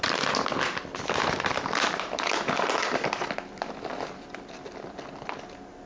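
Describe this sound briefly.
Plastic bag of shredded mozzarella crinkling loudly as it is handled and opened.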